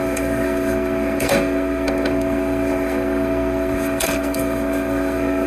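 Two sharp clicks, about three seconds apart, as a riser card assembly is pressed back into a Dell PowerEdge R710 server chassis, over a steady low hum.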